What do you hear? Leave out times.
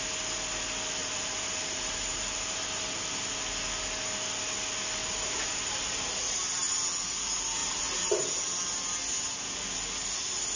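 Steady workshop background noise: a machinery hum with a constant hiss.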